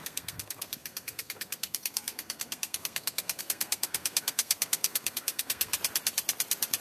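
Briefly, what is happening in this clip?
Impact sprinkler spraying water, its arm ticking rapidly and evenly as it turns, with the hiss of the spray.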